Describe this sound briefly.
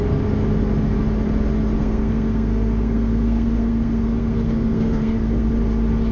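Scania N230UD Omnicity double-decker bus's five-cylinder diesel and drivetrain heard from inside the passenger saloon while the bus is under way.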